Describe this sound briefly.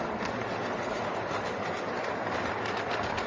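A 5-inch gauge miniature train running along its track, heard from the riding car: a steady rumble of small steel wheels on the rails, with sharp clicks now and then as the wheels pass over rail joints.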